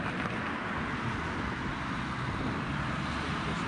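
Boeing 757-200 jet engines running steadily at taxi power as the airliner taxis and turns onto the runway: a steady hiss over a low rumble, with a low hum coming in and strengthening in the last second or so.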